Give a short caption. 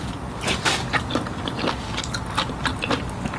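Close-miked, faint mouth sounds of someone eating mussels: chewing with many small, quick wet clicks and smacks.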